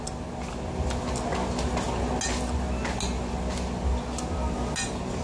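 Metal spoon and fork clinking against a plate a few times while eating, short sharp clinks with the loudest near the end.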